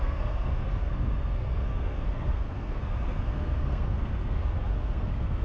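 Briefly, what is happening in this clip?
Heavy wind rush on the microphone at speed, over the whine of a 3000-watt DIY e-bike's electric motor.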